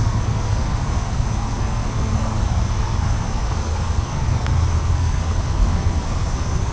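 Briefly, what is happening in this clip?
Steady outdoor background: a low rumble with hiss, and a steady high-pitched trill of insects.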